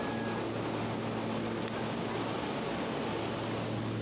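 Twin turboprop engines of a Beech 1900D at takeoff power, heard from inside the passenger cabin: a loud, steady propeller drone with a low hum under a rushing noise.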